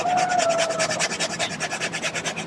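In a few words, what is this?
pruning saw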